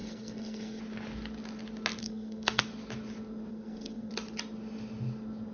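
Paper sticker sheet being handled and stickers peeled off it: a few short crackles and clicks, the sharpest about two and a half seconds in, over a steady low hum.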